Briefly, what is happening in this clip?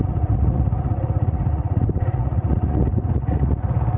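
Loud, fluttering low rumble of strong wind buffeting the microphone, with a faint steady tone above it.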